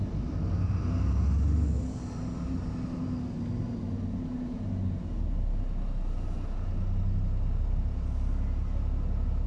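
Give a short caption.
Dennis Trident 2 Enviro400 double-decker bus heard from the upper deck on the move.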